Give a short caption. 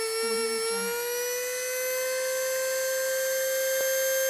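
Electric coffee grinder grinding roasted beans: the motor spins up to a steady high whine over the rattle of the beans.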